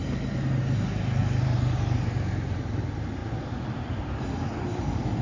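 Road traffic on a city street: motor vehicles, among them a motorcycle and a van, driving past. A low engine hum swells to its loudest about a second or two in, then eases.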